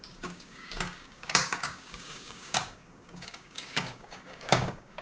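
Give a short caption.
Hard plastic parts of a Teenage Engineering PO-80 Record Factory kit being handled and fitted together: irregular clicks, taps and knocks, a few of them sharp and loud.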